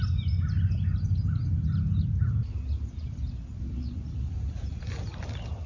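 Small songbirds chirping in quick, high little notes over a low steady rumble; the rumble and most of the birdsong stop a little under two and a half seconds in, leaving faint outdoor ambience with a few distant calls.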